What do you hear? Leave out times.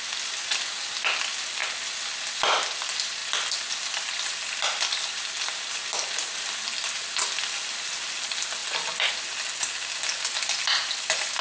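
Thin bacon slices frying in a non-stick pan: a steady high sizzle with scattered sharp pops and crackles, a few of them louder.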